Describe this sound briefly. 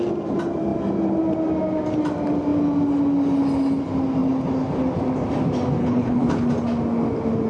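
Inside an electric passenger train as it slows: the traction motors whine, with the whine falling steadily in pitch, over running rumble and wheels clicking over rail joints.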